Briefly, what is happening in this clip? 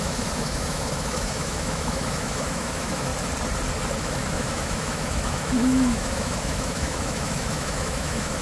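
Water from a hose gushing into a shallow stream: a steady splashing rush.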